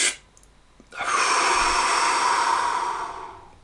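A man's breathing: the second quick inhale of a double inhale at the very start, then about a second in one long, steady exhale lasting about two and a half seconds that fades away near the end. It is a double-inhale, long-exhale breath used to calm down and slow the heart rate.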